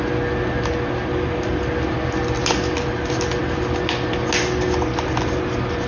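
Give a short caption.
Blue painter's tape and a paper pouch being handled and pressed into place: scattered small crackles and clicks.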